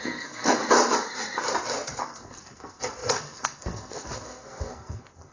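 Clear packing tape being pulled off a cardboard box: irregular ripping and crackling in several short pulls, the loudest about half a second in, with small knocks and rustles of hands on the cardboard.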